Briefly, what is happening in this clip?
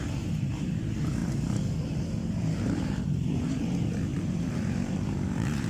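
Off-road racing engines of motocross machines running continuously, a steady drone with engines revving up and down.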